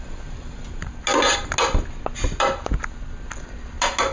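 A handful of irregular clinks and short scrapes of a utensil against a metal pot as roasted bell peppers are served out of it.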